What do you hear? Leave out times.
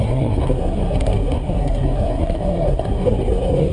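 A 1986 Porsche 944's normally aspirated four-cylinder engine under hard track driving, heard from inside the cabin: the engine note climbs steadily under acceleration and steps down at gear changes.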